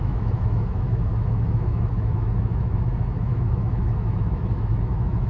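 Car driving at highway speed, heard from inside the cabin: a steady low drone of engine and tyre road noise.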